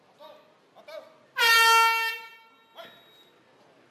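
A loud horn blast lasting just under a second, a single steady pitched tone, sounding about one and a half seconds in as the signal to start the round. Short snatches of voice come just before and after it.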